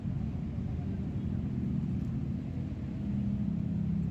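Steady low mechanical rumble of vehicle noise, the loudest sound throughout, with a few faint clicks.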